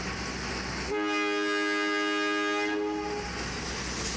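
Diesel locomotive horn sounding one long blast of about two seconds, starting about a second in, over the steady rumble of the train.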